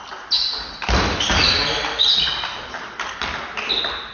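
Table tennis rally: the ball clicks off the bats and the table about twice a second, each sharp tock ringing briefly and echoing in a large sports hall.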